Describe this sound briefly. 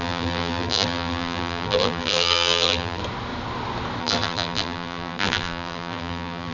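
Cordless power tool spinning off the 10 mm nuts that hold a power steering reservoir.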